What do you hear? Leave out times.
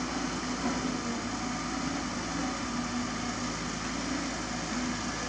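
Cat 320D2 hydraulic excavator's diesel engine running steadily under load as the machine digs, with a few faint knocks.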